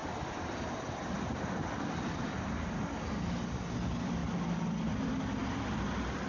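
Steady low outdoor rumble of background noise, with a humming tone that swells from about two and a half seconds in and fades by about six and a half.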